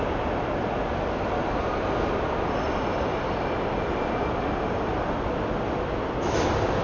porto airport - airport hall morning ambience
had to spent half the night at porto airport, more or less sleeping on a bench. sound of the almost empty hall at morning
Maia, Portugal, 17 October 2010